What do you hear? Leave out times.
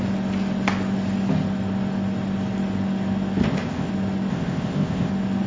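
A steady low mechanical hum, with a few scattered clinks and knocks as metal frame-pool poles are handled and fitted.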